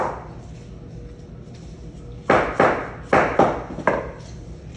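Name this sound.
hammer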